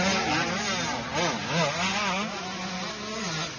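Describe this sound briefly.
Several dirt bike engines revving hard, their pitch climbing and dropping again and again as riders work the throttle on a steep dirt hill.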